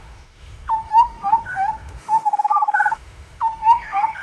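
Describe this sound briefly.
Indian scimitar babbler calling: repeated phrases of short, clear, hooked notes, some higher, with now and then a longer wavering note.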